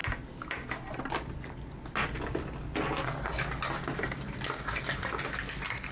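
Printed plastic wrapper of a Zuru 5 Surprise Mini Brands capsule ball crinkling and crackling as it is peeled off by hand, with small plastic clicks and taps from the handled pieces. The crackling grows denser about halfway through.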